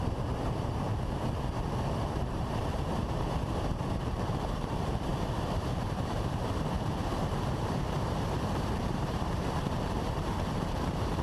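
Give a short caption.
Renault Clio 182 at track speed heard from a roof-mounted camera: a steady rush of wind over the camera and road noise, with the car's engine underneath.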